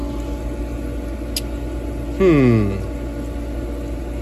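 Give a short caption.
Steady hum of running pool equipment, one tone held throughout.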